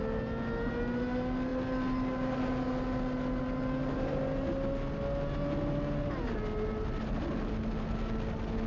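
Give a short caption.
Sports car engine under hard acceleration.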